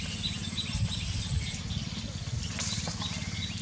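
Outdoor ambience: a short, high chirp repeated steadily about three times a second over a low rumble, with a few faint clicks.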